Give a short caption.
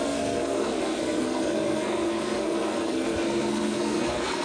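Suzuki MotoGP race bike being started with a starter roller at the rear wheel: a rising spin-up.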